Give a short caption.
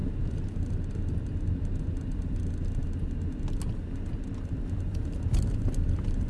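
Car driving slowly on a snow-covered road, heard from inside the cabin.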